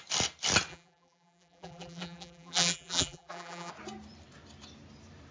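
A quick run of sharp knocks, six in about a second and a half, then after a short gap three more, giving way to quieter handling noise.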